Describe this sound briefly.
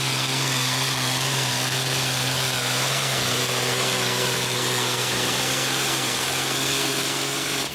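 Pulling tractor's engine running hard under load as it drags a weight-transfer sled down the track.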